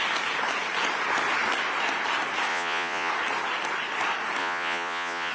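Audience applauding: many hands clapping in a steady, even wash of sound.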